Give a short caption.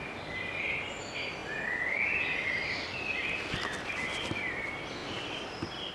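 Songbirds singing, with repeated warbling phrases and short trills, over a faint steady hiss.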